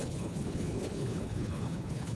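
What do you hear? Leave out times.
Vehicle engine and road noise while driving, a steady low rumble.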